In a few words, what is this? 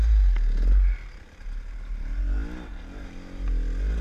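motorcycle engine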